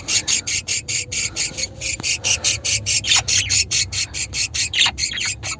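A flock of budgerigars calling, over a fast, even chirring pulse of about five or six beats a second. A few sharp falling chirps stand out in the second half.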